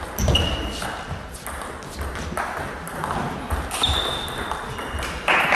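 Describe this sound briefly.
Table tennis ball struck back and forth in a rally, clicking off the bats and the table, each hit with a short high ping.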